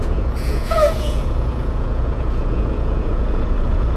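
Heavy diesel truck engines running with a steady low rumble. About half a second in comes a short hiss of air, like an air-brake release.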